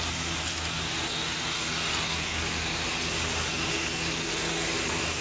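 Steady low mechanical hum made of several held tones over an even hiss, at a constant level.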